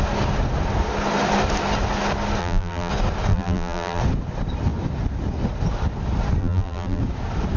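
Victorian electric mountain tramcar running on its track, a loud low rumble of the moving car mixed with wind buffeting the microphone. A steady hum stops about three seconds in.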